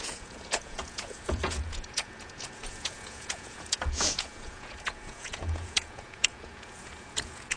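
Close-miked eating of spicy steamed blue crab: irregular wet clicks and smacks of chewing and sucking meat from the shell, with a couple of short hissy slurps and three dull low thumps.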